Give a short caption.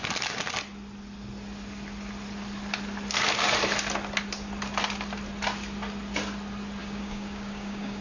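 Plastic bag of cut okra crinkling and rustling as it is handled and opened.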